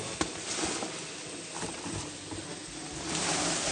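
Live shrimp tipped from a sack onto crushed ice in a plastic tub: a rustling, crackling pour with scattered clicks of shrimp and ice, growing louder near the end.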